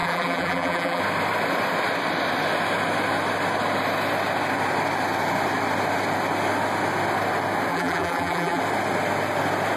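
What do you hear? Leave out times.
Steady mix of engine noise and rushing water: an Airbus A320's jet engines running at taxi power, the pumps of airport fire trucks, and water jets spraying in a water-salute arch. A low hum runs under an even noise with no breaks.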